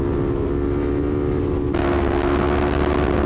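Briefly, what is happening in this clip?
Yamaha MT-15's single-cylinder engine through an aftermarket Akrapovic exhaust, running hard at road speed.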